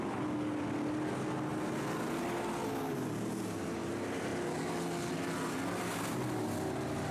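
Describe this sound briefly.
Dirt modified race car's V8 engine running hot laps, loud and continuous, its pitch rising down the straights and dropping as the car lifts for the turns, over and over.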